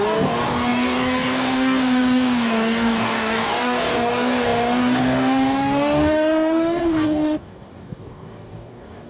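Motorcycle engine revved hard and held at high revs during a wheelie, its pitch climbing quickly at first, easing slightly, then rising again. It cuts off abruptly about seven and a half seconds in, leaving a much quieter background.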